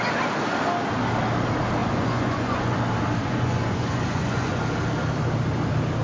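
Hiroden Green Mover low-floor tram heard from on board: a steady low running hum of the motors and wheels on the rails, with faint voices.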